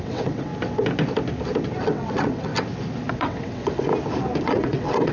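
Irregular metal clicks and ticks of a Phillips screwdriver working captive screws loose on a pump mounting bracket, a few clicks a second.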